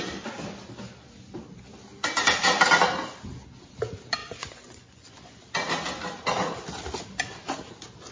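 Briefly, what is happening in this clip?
Porcelain Villeroy & Boch Christmas plates clinking against one another as they are lifted and stacked, with cardboard packing separators rustling and scraping in bursts as they are pulled out.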